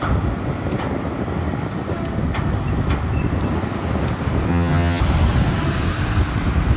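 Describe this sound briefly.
Grab dredger's crane working.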